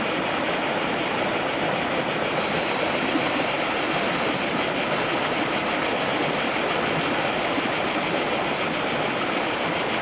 Fiume Sosio e cicalìo in un pomeriggio d'Estate